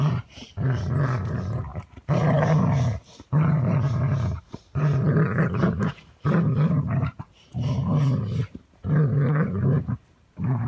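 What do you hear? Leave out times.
Dog growling in play while tugging hard on a rope toy.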